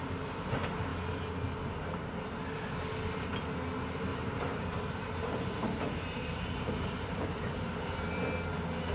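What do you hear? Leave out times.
Heavy diesel machinery at work: a large hydraulic excavator and dump truck running.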